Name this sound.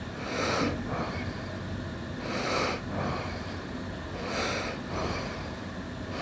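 breathing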